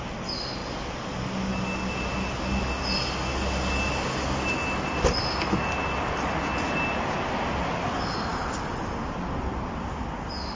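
Steady hum of a large covered car hall with a low rumble, faint short chirps every couple of seconds, and two sharp clicks about five and a half seconds in as the Hyundai Veloster's front door latch is opened.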